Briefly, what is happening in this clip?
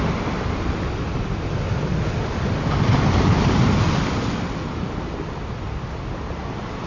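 Sea surf breaking and foaming against coastal rocks.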